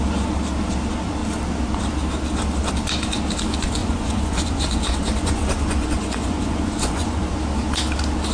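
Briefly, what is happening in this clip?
Plastic spatula scraping and breaking up red pressed-powder eyeshadow in its compact.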